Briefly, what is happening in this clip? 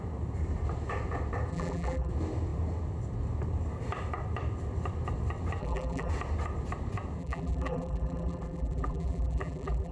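Chef's knife rapidly chopping and shredding cabbage on a plastic cutting board.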